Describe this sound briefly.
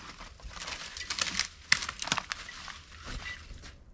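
Crunching and crackling of dry brush and crusted snow, with sharp twig snaps, as someone moves through a snowy thicket.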